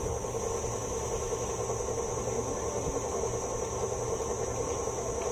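KitchenAid Artisan stand mixer running steadily, mixing cookie dough, its motor giving an even hum.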